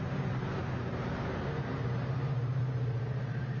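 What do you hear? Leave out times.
Metrolink bilevel passenger cars rolling past at close range as the train pulls out: a steady, loud rumble with a low hum underneath.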